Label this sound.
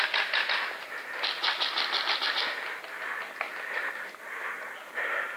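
airsoft gun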